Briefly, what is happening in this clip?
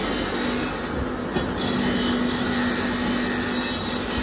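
Steel axe head being ground on a running abrasive belt grinder: a steady motor hum under a continuous rasping hiss of steel against the belt.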